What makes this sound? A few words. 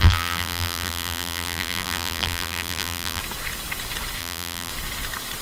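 knock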